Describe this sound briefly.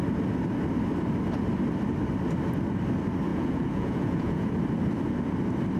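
Cabin noise inside a Boeing 737-800 taxiing: its CFM56 engines at taxi power and the air-conditioning make a steady drone with a low hum.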